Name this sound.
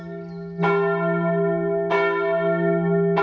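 church bell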